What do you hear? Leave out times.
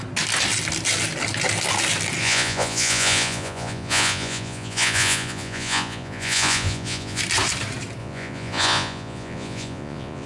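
A chef's knife cutting tomato and king oyster mushrooms on a wooden chopping board.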